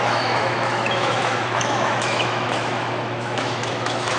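Badminton play in a large hall: short high squeaks of court shoes on the floor and a few sharp shuttlecock hits off racket strings. Under them runs a steady hum and the din of the hall.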